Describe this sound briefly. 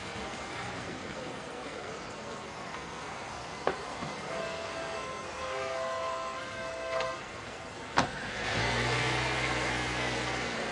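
Street traffic on a wet road.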